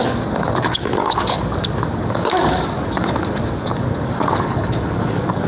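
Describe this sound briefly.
A long tennis rally.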